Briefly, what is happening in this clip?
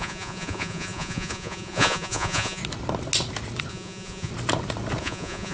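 Small screwdriver driving screws into a head unit's plastic button-panel housing, with clicks, taps and scrapes of the plastic and circuit-board parts handled on cardboard.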